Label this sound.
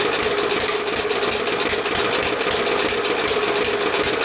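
lawn mower engine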